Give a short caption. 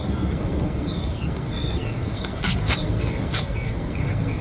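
A bird calling again and again in short, quick falling chirps, in runs that go on through the whole stretch, over a steady low rumble of background noise.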